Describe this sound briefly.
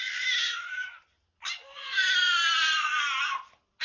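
A small dog crying out over and over: three short yelps.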